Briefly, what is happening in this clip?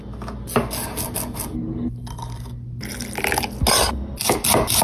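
A knife slicing ramp stems on a wooden cutting board, a scattered series of sharp taps.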